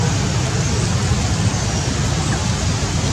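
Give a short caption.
Steady outdoor background noise: an even hiss over a low hum, with no monkey calls standing out.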